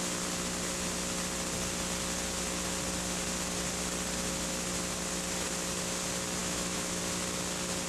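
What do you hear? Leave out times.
Steady electrical mains hum with a faint hiss and nothing else: no crowd, field or voice sound, as when a recording's audio feed drops out and leaves only line hum.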